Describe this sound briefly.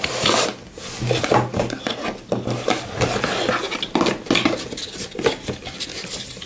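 Small cardboard box being opened by hand: flaps scraped and pried open and the inner tray worked out, with irregular rubbing, scraping and a few light taps.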